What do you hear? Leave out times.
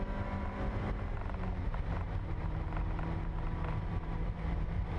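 A 2000 Toyota MR2 Spyder's stock 1ZZ 1.8-litre four-cylinder, heard from inside the cabin under hard track driving.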